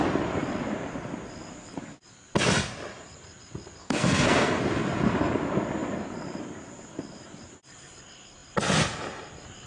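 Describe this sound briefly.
Consumer canister shells from a Shogun 44 Magnum kit fired one after another from a mortar tube. Each shot is a sharp launch report.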